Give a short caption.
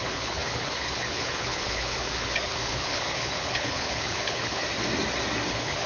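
Steady hiss of the hare stew pot cooking on the stove.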